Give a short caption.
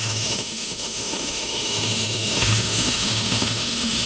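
Clockwork mechanism of a 1950s Japanese tin wind-up skating chef toy running, with its roller skates rolling on a tabletop.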